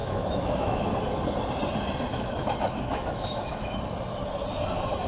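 Double-stack intermodal well cars of a CSX freight train rolling steadily past: a continuous rumble of steel wheels on rail with a faint high wheel squeal and an occasional click of wheels over rail joints.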